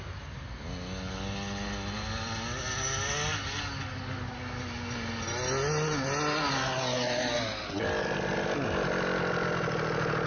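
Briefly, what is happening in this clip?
Small dirt bike's engine revving up and down as it rides over bumps, growing louder as it comes closer.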